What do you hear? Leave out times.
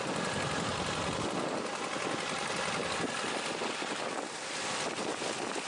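Engines of farm machines working a flooded rice paddy, running steadily with a fast, uneven rattle.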